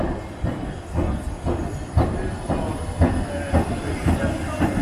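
A 1913 four-wheeled Be 2/2 vintage tram rolling past on street tracks, its wheels rumbling and knocking over the rails several times a second.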